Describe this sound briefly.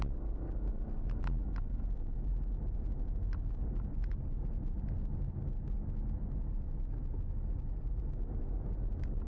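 Steady low rumble of a car driving: engine and road noise, with scattered sharp clicks and rattles.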